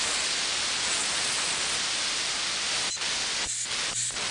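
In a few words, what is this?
angle grinder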